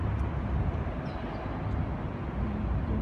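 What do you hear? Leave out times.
Steady low background rumble of an outdoor city plaza, the hum of distant traffic.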